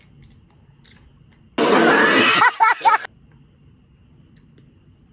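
A person loudly clearing their throat just after drinking milk from a bowl: a harsh rasp about one and a half seconds in, ending in three short voiced bursts. A brief small throat sound follows near the end.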